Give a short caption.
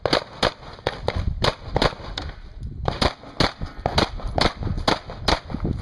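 Rapid handgun fire during a timed practical-shooting stage.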